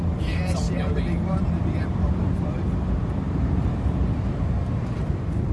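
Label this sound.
car engine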